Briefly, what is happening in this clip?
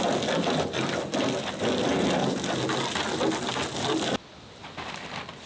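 Garden hose spraying water onto a pickup truck's body and spattering off it, a steady hiss.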